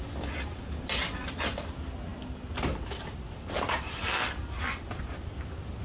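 Cardboard boxes being handled on a table: a few sharp knocks as they are set down and picked up, and a scraping rustle of cardboard a little after the middle.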